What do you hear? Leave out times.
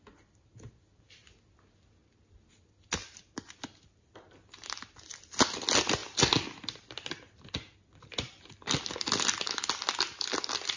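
Close-up slime and clay handling: soft clay peeled from plastic trays and glossy slime stretched, with many small sticky crackles and pops.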